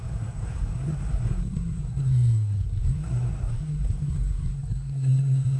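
Peugeot 306 racing car engine at full throttle, heard from inside the cabin on a loose dirt track. Its pitch dips briefly about two seconds in, with a couple of knocks, then climbs again.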